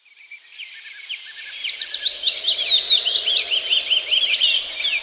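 Many birds chirping and calling at once, the quick overlapping chirps fading in from silence over the first two seconds and then holding steady.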